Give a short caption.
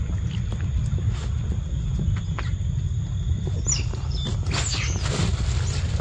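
Outdoor forest ambience: a constant low rumble and a steady thin high whine.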